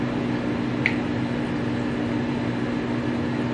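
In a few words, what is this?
room hum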